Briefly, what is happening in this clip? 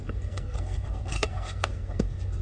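Stiff Warhammer Underworlds game cards being slid and flicked past one another in the hands: a string of faint, sharp clicks and light rustles, irregularly spaced, over a low steady hum.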